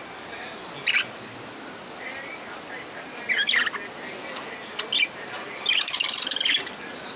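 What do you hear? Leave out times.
A flock of budgerigars calling: scattered short chirps and brief spells of rapid chattering.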